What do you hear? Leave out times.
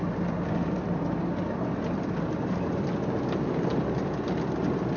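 A vehicle rolling along a gravel driveway: a steady low rumble of engine and tyres.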